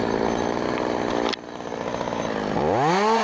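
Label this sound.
chainsaw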